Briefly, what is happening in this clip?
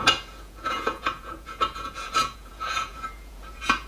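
Small steel gear being fitted and slid onto a shaft inside a metal gearbox housing.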